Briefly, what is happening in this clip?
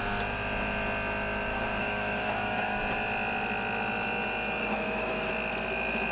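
Kuvings SV500 vacuum blender running an automatic cycle under its noise-reduction cover. It starts with a softer steady hum.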